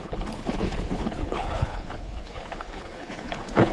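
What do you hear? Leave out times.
Electric mountain bike running down a rocky singletrack.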